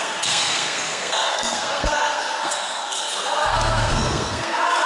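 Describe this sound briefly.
A basketball bouncing on a hardwood court, with sharp impacts of dribbles and passes and players' indistinct calls and shouts, echoing in a large gym.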